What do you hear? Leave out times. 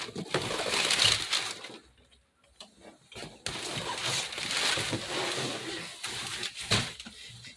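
Cardboard box being cut and torn open by hand: irregular scraping, ripping and rustling of the cardboard.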